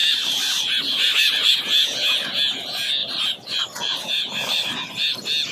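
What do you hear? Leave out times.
A chorus of small birds chirping and chattering continuously, many rapid overlapping calls with no pause.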